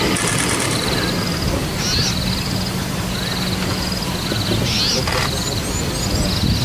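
Birds calling in the bush: short, rasping, high-pitched calls repeated about once a second over steady outdoor background noise, with a low steady hum in the first half.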